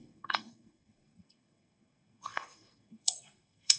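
Mostly near silence on a video call, broken by a few brief, faint noises and clicks. The two sharpest clicks come near the end.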